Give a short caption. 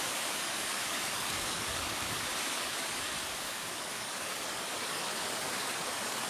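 Rocky woodland stream cascading over boulders and small falls.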